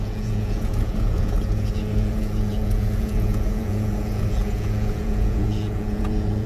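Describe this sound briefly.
Steady engine drone and road rumble heard from inside a car driving at constant speed, the pitch holding level with no revving.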